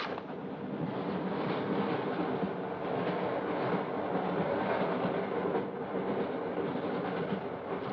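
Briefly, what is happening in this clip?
Steady rumble and rattle of a train running along the rails, heard from inside a railway carriage, with a low steady hum.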